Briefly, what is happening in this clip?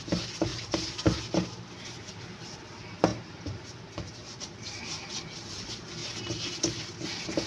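Hands kneading and rounding balls of stiff mantı dough on a floured stone countertop.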